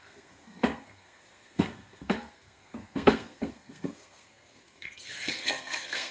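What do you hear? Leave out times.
Objects knocked and set down on a tiled kitchen counter, several separate clatters.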